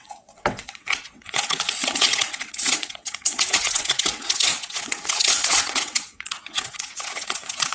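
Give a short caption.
Plastic shortbread cookie wrapper crinkling as it is handled.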